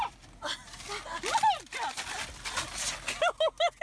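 A woman shrieking and laughing, with noisy scuffles among the cries. It ends in a quick run of about four short 'ha' bursts.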